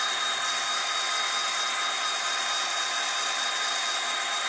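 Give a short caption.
HO scale model freight train running along the track: a steady rattling rush of the wheels rolling.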